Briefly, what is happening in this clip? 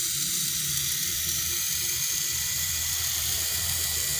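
Small infrared RC toy helicopter's electric motor and spinning rotor, giving a high-pitched whine and hiss.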